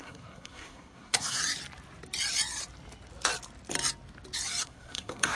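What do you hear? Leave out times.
Steel ladle stirring and scraping chicken pieces in oil and tomato paste around a large metal karahi.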